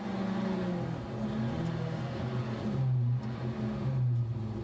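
Škoda Favorit rally car's four-cylinder engine heard from inside the cabin, running hard at high revs with the pitch falling and rising several times as the driver lifts off and gets back on the throttle, dipping to its lowest note about three and four seconds in.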